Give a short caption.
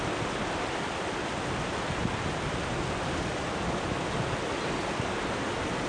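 Mountain river rushing steadily through the gorge, with a few brief faint knocks.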